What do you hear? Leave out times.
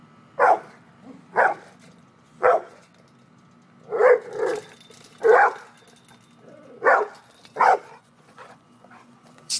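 Brindle pit bull barking at a cat.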